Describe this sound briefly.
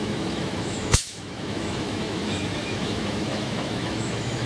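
Steady rushing noise throughout, broken by four sharp snaps from the electrified high-voltage trap.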